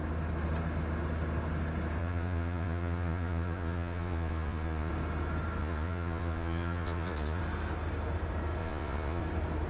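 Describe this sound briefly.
Tractor-driven Cloverdale 500T vertical TMR mixer running steadily, its auger turning and processing a load of baleage and corn stalks, over a deep, even drone from the tractor engine.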